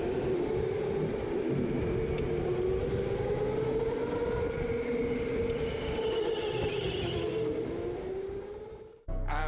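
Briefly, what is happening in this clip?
Electric go-kart's motor whining while driven, its pitch rising and falling with speed, over rumbling tyre and chassis noise.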